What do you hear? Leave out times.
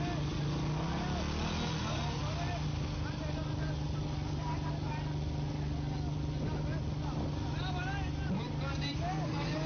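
Motorcycle engines running loudly and steadily under a crowd's shouting and chatter.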